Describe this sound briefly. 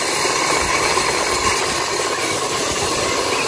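Handheld hair dryer running steadily as it blows on a Shih Tzu puppy's fur, an unbroken rushing hiss with a motor hum.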